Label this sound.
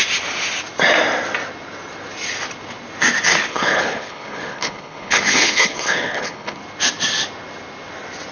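rubber band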